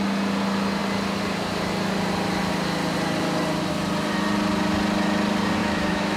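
The Big Bud 747's Detroit Diesel 16V-92 two-stroke V16 diesel running as the giant tractor drives slowly past: a steady drone that swells slightly as it comes alongside about four and a half seconds in.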